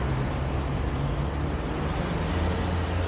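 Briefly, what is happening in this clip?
City street traffic.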